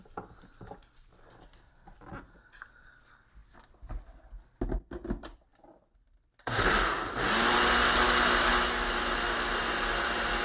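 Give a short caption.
Personal blender.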